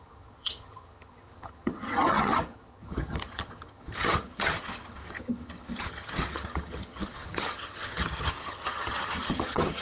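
Crinkling, rubbing and tearing of plastic shrink-wrap as a sealed trading-card box is handled and unwrapped. There is a sharp click about half a second in and a knock of the box on the table near the end.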